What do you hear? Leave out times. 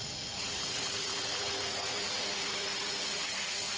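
Align T-Rex 450 Pro electric RC helicopter in flight: the steady high whine of its electric motor and drive gears with the whir of the spinning main and tail rotors, swelling and fading a few times as it manoeuvres.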